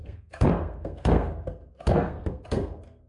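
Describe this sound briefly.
Slide hammer knocking against its stop, pulling the old thermostat out of a transmission thermostat block held in a vise. A few separate heavy knocks early, scattered light taps.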